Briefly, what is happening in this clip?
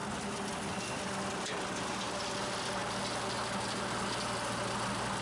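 John Deere utility tractor's diesel engine running steadily at PTO speed, about 2,100 rpm, with the bush hog rotary cutter engaged and mowing.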